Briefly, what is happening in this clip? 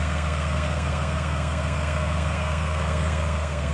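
Heavy vehicle engine running steadily while pulling a truck along.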